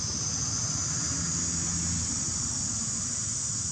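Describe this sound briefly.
Steady, high-pitched drone of insects, unchanging, over a low steady rumble.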